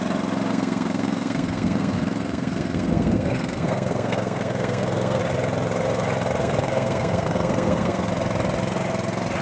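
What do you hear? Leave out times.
Small engine of a Muck-Truck motorised wheelbarrow running steadily as it pushes snow with a front plow blade.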